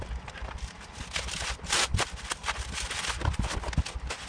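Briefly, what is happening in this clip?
Packing noises: plastic bubble wrap rustling and crinkling as it is pulled from a roll and handled, with irregular clicks and knocks of things being moved about.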